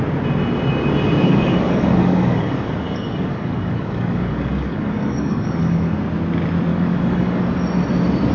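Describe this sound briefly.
Fairly heavy city street traffic: a steady flow of cars, buses and trucks passing, engine and tyre noise.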